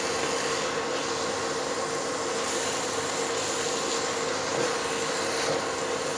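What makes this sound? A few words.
frying food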